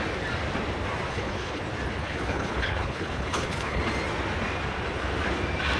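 Norfolk Southern freight train's boxcars rolling past: a steady rumble of steel wheels on rail, with a single sharp clank a little past halfway.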